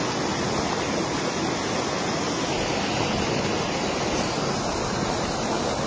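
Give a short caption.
Torrent of muddy flash-flood water rushing steadily, a dense roar with no break.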